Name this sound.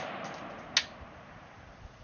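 rifle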